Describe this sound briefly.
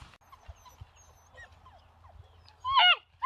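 Puppies yipping.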